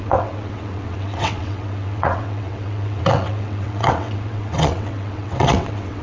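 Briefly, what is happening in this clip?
Kitchen knife chopping soaked black fungus on a wooden cutting board.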